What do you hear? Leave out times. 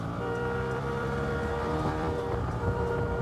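Motorcycle engine accelerating.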